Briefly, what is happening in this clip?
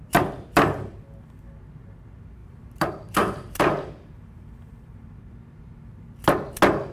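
Light mallet taps driving plastic bolt-hole caps flush into the top of a steel ball rail. About ten sharp taps come in three short bursts.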